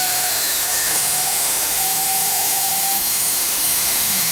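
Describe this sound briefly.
Einhell TC-TS 2025 table saw running with no load, its motor whining steadily.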